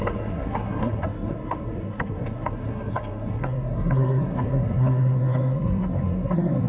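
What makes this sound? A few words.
truck engine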